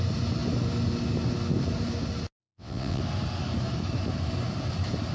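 Electric random-orbital polisher running on car paint, a steady motor hum with the pad whirring over the panel. The sound cuts out for a moment about two seconds in, then the same steady machine noise carries on.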